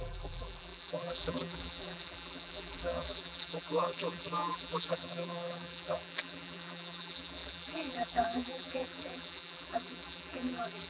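Night insects chirring in one continuous high-pitched trill, with quiet voices of a man and a child talking over it.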